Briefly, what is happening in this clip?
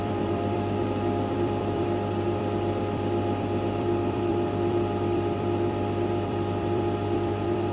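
Steady electrical hum of a running HP 9825B desktop computer, its cooling fan and power supply running while it works through a prime-number program.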